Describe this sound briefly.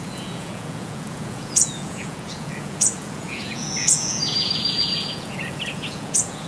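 Songbirds chirping: short sharp high chirps.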